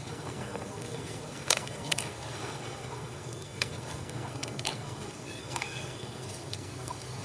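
Outdoor ambience: a steady low hum with scattered sharp clicks and snaps, and a brief faint high squeak about six seconds in.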